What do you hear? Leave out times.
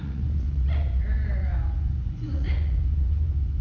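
A steady, loud low rumble with a few short words from a woman's voice over it.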